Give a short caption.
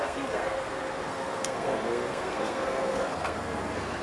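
Steady outdoor background noise with indistinct voices.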